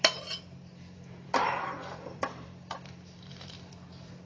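Metal spoon clinking and scraping against a pan of boiling milk and vermicelli as it is stirred: a sharp clink just after the start, a louder, longer stroke about one and a half seconds in, then a few lighter clicks, over a steady low hum.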